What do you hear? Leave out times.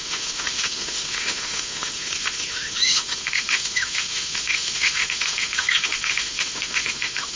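Fish sizzling as it fries in oil in an iron kadai, with a metal spatula scraping the pan and turning the pieces in frequent sharp clicks.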